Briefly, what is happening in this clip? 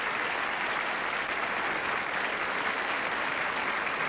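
Theatre audience applauding steadily, a welcoming ovation for a performer who has just been introduced and come on stage.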